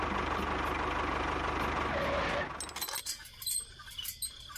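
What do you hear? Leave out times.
Motorised toy tractor running with a steady engine-like drone and a faint regular ticking.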